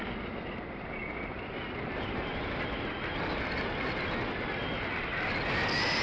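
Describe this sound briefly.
Wind rushing over a keychain camera's microphone taped to the wing of a ParkZone Radian electric glider in flight, with a whine that rises and falls in pitch.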